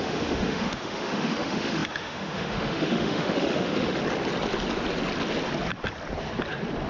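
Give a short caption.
Sea surf washing and breaking over shoreline rocks close by, with gusts of wind on the microphone.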